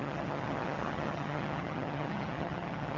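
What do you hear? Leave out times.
Twin-engine narrow-body jet airliner on its landing rollout, its engines making a steady, loud rushing noise as it rolls down the runway.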